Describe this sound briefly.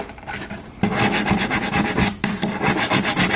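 A small piece of sandpaper rubbed by hand in quick back-and-forth strokes over pallet wood, scuffing out a crack to clean and key it for epoxy.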